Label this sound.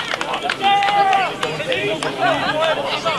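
cheering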